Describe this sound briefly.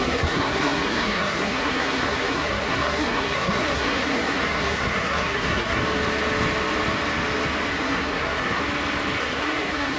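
Electric motor of a small solar-powered flour mill (atta chakki) spinning up.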